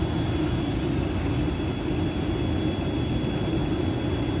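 Storm surf on the Black Sea: big waves breaking offshore and foam washing up the sand beach, a loud, steady rushing noise.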